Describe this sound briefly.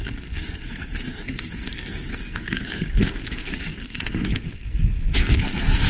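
Mountain bike rolling fast down a dirt trail covered in dry leaves: tyres crunching over dirt and leaves, with many small knocks and rattles from the bike.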